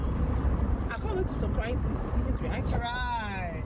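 Steady low road-and-engine rumble inside a moving car's cabin, with laughing voices over it and one long cry that falls in pitch near the end.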